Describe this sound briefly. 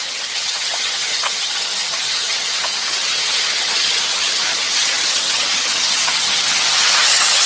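Heavy rain falling steadily and pattering on the ground and nearby surfaces.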